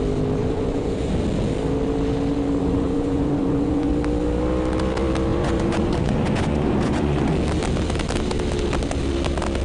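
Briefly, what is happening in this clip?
Yamaha YZF-R1M's crossplane inline-four engine pulling hard.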